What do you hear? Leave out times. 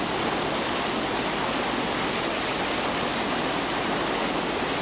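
Steady rush of a ship's bow wave breaking and churning along the hull as the vessel moves under way.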